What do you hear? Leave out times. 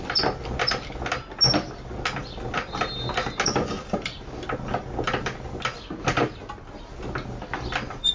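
Enerpat manual copper wire stripper being cranked as a thick, kinked scrap copper cable is forced through its rollers and blade: irregular clicking, creaking and knocking.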